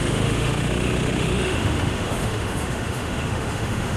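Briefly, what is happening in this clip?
Engines of a queue of vehicles, a bus among them, running steadily at low speed in a traffic jam on a dirt road.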